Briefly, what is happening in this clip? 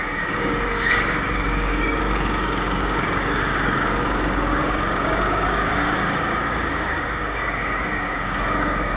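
Go-kart engines running during a race, the pitch rising and falling as they rev up and ease off.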